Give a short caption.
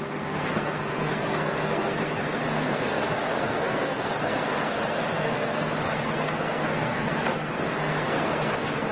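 Diesel engine of a long-front demolition excavator running steadily under load as the hydraulic arm works the steel hall frame, with a few faint knocks scattered through.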